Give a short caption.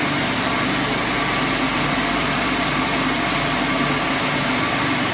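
LK-61A blister vacuum thermoforming machine running with a steady mechanical hum and a pulsing low drone.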